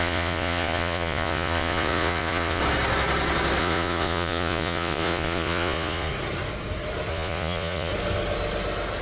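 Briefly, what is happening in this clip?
Tata 1618 4x4 tipper truck's diesel engine idling.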